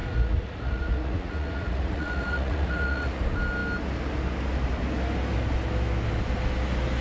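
Reversing alarm of a working earth-moving machine beeping about six times, roughly every two-thirds of a second, and stopping about four seconds in, over the steady low running of its engine.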